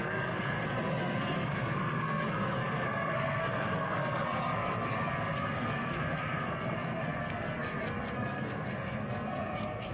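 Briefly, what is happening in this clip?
Twin turbofan engines (Pratt & Whitney Canada PW615F) of a Cessna Citation Mustang business jet climbing away after takeoff.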